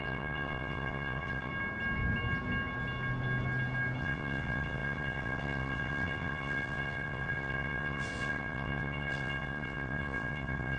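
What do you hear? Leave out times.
Railroad crossing bells ringing steadily throughout, the crossing held activated while the light rail trains turn around, with the rumble and low hum of a light rail train running.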